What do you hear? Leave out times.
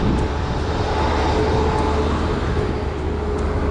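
A motor vehicle's engine running steadily, a constant low drone with a held tone above it.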